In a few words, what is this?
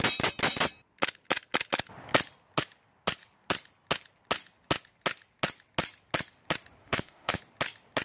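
airsoft pistol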